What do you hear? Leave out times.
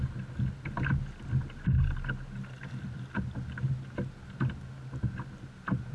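Knocks and clicks of gear being handled on a plastic fishing kayak on open water, over a steady low background of water and wind noise.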